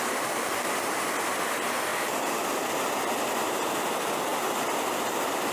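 Small waterfall cascading over stepped rock ledges: a steady, even rush of falling water.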